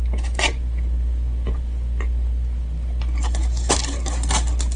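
Chewing a bite of cheesesteak sandwich, then about three and a half seconds in a cluster of crackling and tearing as a pizza slice is pulled apart from the rest of the pie in its cardboard box, over a low steady hum.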